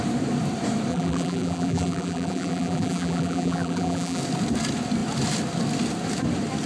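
Peak Tram funicular car running downhill, heard from inside the car. A steady rumble of the wheels on the track carries a steady hum, with a few short knocks and rattles; the loudest knock comes about one and a half seconds in.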